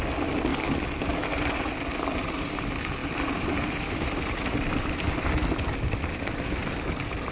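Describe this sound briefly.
Mountain bike rolling along a gravel track: knobby tyres on loose stones with a steady hum, small knocks from the bike, and wind rushing over the microphone.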